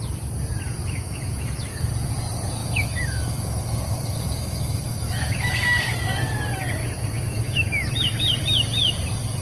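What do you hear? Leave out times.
Birds chirping and calling: scattered short whistled notes and quick trills.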